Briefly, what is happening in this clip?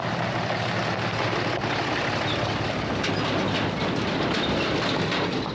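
Red Ram 2500 pickup truck pulling a loaded flatbed trailer, driving slowly up a gravel drive and past. Its engine hum grows louder as it approaches.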